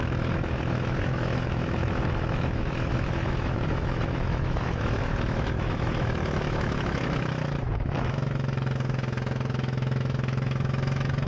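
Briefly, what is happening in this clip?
Go-kart engine running hard on a lap, heard from the driver's seat, its pitch rising and falling with the revs.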